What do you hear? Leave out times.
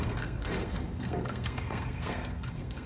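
Consew 255RB-3 walking-foot lockstitch sewing machine turned slowly by its handwheel through a thick strap: irregular clicks and knocks from the needle and feed mechanism, over a low hum that fades away.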